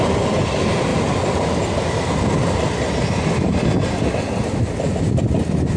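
Electric suburban local train running past on the tracks: a steady rumble of wheels and coaches that thins out near the end as the last coach goes by.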